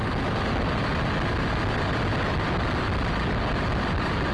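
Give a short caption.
BMW F800ST motorcycle riding at road speed. The parallel-twin engine and the tyres mix with the rush of wind over the camera's microphone in one loud, steady noise with no gear changes or pauses.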